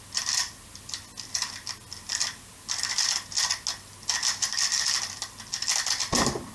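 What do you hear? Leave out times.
A MoFang MF3RS M 2020 magnetic speedcube being turned very fast in a timed solve.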